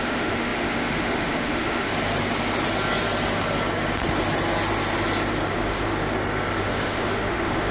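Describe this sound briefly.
Kitamura Mycenter 4 CNC vertical machining centre running with a steady mechanical hum and a faint high whine.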